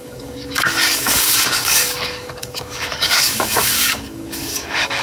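Pages of a K-pop album photobook being handled and turned by hand: soft paper rustling and rubbing, with one sharper paper snap about half a second in.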